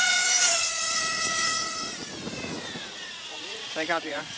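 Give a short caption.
Modified O.S. .28 nitro engine in an RC car screaming at full throttle on two passes. On each pass the pitch climbs steadily, steps down a little and holds.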